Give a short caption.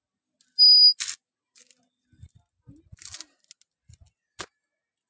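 Handheld phone being moved about: scattered soft knocks and rubs on the microphone.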